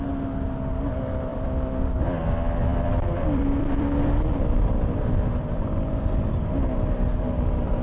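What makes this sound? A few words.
motorcycle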